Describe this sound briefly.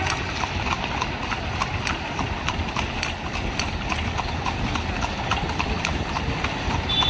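A carriage horse's hooves clip-clopping steadily on a wet paved street as it pulls a horse-drawn carriage.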